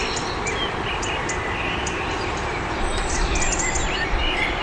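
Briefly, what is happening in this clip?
Small birds chirping again and again over a steady background hiss.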